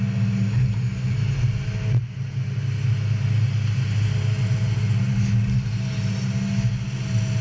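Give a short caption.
Cat 330 hydraulic excavator's diesel engine running steadily as the machine swings and digs.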